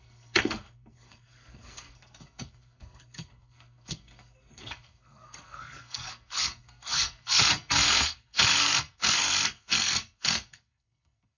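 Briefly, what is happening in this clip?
Power drill driving screws into a camper's shower wall panel.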